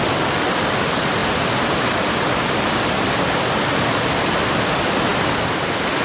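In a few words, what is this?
stream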